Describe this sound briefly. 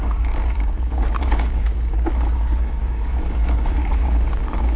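Pole Voima electric mountain bike rolling fast down a dirt singletrack: a steady low rumble of the knobby tyres on the trail, with scattered ticks of gravel and bike parts and a faint steady whine from the assist motor.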